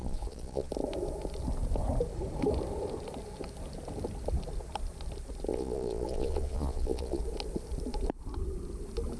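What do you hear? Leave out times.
Muffled underwater rumble and gurgling of water moving against a submerged camera, a steady low noise that swells and eases.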